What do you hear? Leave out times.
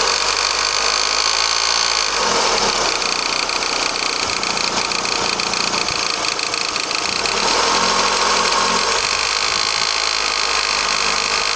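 Vauxhall Astra mk4 1.6-litre 16-valve petrol engine idling, heard close up in the engine bay, with the tapping and vibration noise that the owner calls weird and has not explained.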